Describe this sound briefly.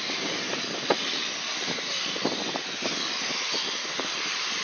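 A BAe Jetstream 32's twin turboprop engines running as the aircraft taxis along the runway.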